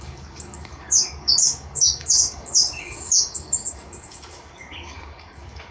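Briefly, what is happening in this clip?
A small caged songbird singing in repeated phrases of high, quick chirps and trills.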